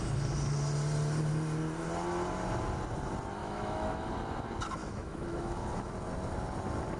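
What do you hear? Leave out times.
KTM X-Bow's turbocharged Audi 2.0-litre four-cylinder engine, heard onboard, driven hard at track pace. Its pitch climbs and drops back at each gear change.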